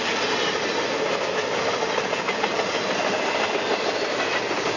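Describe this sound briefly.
Freight train's double-stack intermodal well cars and auto-rack cars rolling past: steel wheels on rail make a steady, loud rolling clatter.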